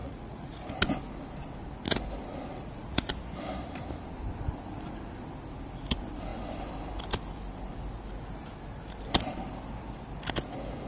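Fixed-blade knife carving a fresh green wooden stick: about ten irregular sharp clicks as cuts bite and finish, with soft scraping strokes between them.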